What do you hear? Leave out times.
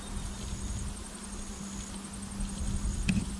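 Outdoor ambience of a low, uneven rumble with a steady low hum.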